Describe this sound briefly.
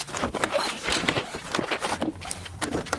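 A run of quick clicks, knocks and clatter as plastic parts-organizer boxes used as weights are lifted off a glued-up panel and the bar clamps holding it are loosened and shifted.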